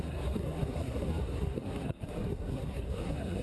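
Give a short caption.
Car engine running hard around a race track, with heavy road and wind noise; the engine pitch rises and falls with speed.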